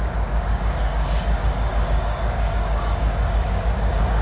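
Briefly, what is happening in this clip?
Norfolk Southern diesel freight locomotive and its train approaching across a bridge.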